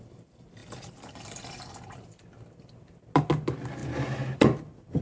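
Liquid trickling as it is poured into a plastic measuring jug of blue-dyed alcohol. About halfway through come several loud clunks and knocks as the plastic jug and bottles are handled on the table.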